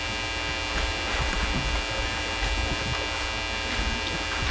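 Steady electrical mains hum, low and constant, with a thin buzz of steady higher tones over it and a few faint ticks.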